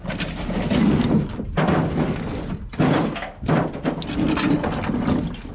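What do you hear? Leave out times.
Irregular metal knocks, clanks and clatters of scrap from a wrecked vehicle being pulled apart and handled by hand, over a low steady rumble.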